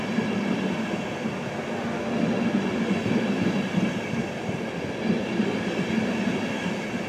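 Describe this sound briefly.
Intercity passenger train's coaches rolling past close by.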